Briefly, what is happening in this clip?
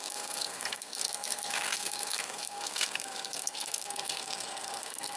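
Sped-up handling sounds from work on a small engine: quick, scattered clicks and clinks of metal parts and tools.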